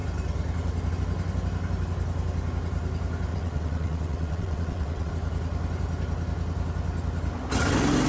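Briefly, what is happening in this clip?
Band sawmill running steadily.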